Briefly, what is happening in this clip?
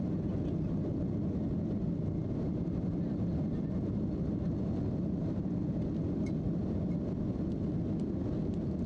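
Boeing 767-300ER jet engines heard inside the cabin over the wing.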